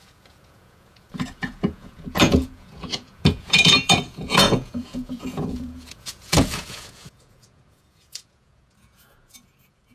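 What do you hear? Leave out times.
Metal parts of a vintage Leslie toilet paper holder being taken apart and handled on a wooden workbench, with clinks, clicks and knocks of metal on metal and on wood.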